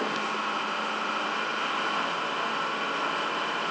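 Steady background hum and hiss of room noise, like a running fan or motor.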